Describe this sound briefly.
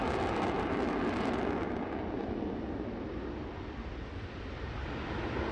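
CF-18 Hornet's twin jet engines in afterburner during a takeoff and steep climb: loud and continuous.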